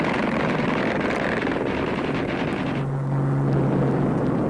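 Heavy bomber's piston engines droning loudly, heard from inside the aircraft. A harsher rushing noise drops away about three seconds in, leaving a steadier low drone.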